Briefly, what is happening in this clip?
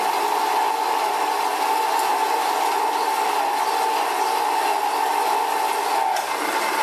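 7x12 horizontal metal-cutting bandsaw, driven by a motor taken from a Craftsman power hacksaw, running with its blade cutting through a roughly 1.5 inch round aluminum bar: a steady whine from blade and motor over the rasp of the cut.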